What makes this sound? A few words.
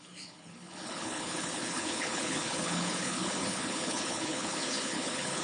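gas burner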